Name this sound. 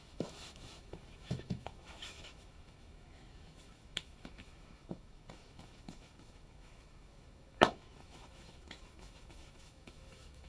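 knocks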